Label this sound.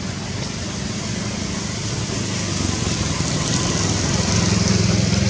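vehicle engine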